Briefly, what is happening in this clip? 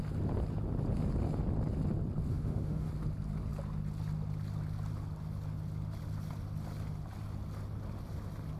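Bow wave of a trimaran's hull rushing through the water, with wind buffeting the microphone and a steady low hum underneath.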